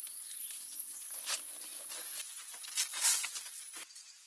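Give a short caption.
Machete blade chopping and scraping into hard-packed clay soil in quick, clicking strokes over a steady high-pitched whine.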